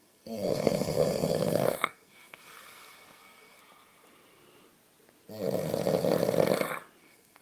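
A man snoring while asleep on his back: two loud, rattling snores, one about half a second in and one near five and a half seconds in, each lasting about a second and a half, with quieter breathing between them.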